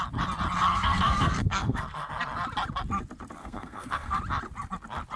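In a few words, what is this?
goose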